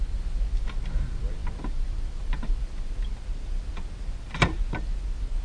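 A few light clicks and knocks at uneven intervals, the sharpest about four and a half seconds in, over a steady low rumble.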